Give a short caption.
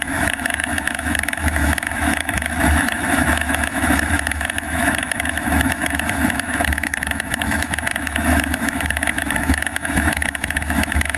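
Loud, continuous rattling buzz from a loose small part inside a fork-mounted action camera, shaken by the bicycle's ride over rough snow, with wind on the microphone.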